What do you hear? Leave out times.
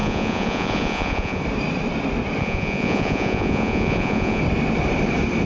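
Moscow metro train running.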